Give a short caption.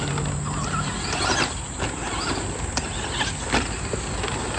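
Traxxas Slash 2WD RC truck driving on a dirt track, its tyres scrabbling through loose dirt in several rasping surges as it slides around the corners.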